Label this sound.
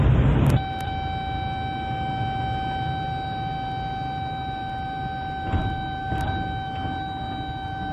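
light aircraft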